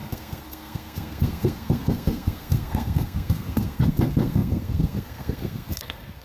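Paintbrush dabbing resin into fiberglass matting on a Ford Transit's metal roof, heard as a quick run of taps about three a second. A single sharper click comes near the end.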